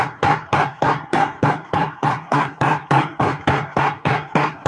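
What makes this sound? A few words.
hammer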